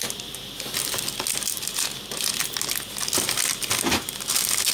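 Clear plastic packaging crinkling and rustling in irregular crackles as wrapped items are handled, sparse at first and busier over the last second or so.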